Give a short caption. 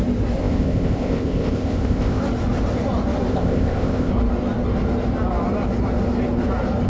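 Rack-railway steam locomotive propelling a passenger carriage uphill, heard from inside the carriage: a steady, loud run of engine beats and running-gear clatter, with the carriage rattling along.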